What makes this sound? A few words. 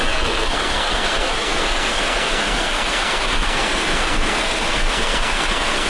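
waterfall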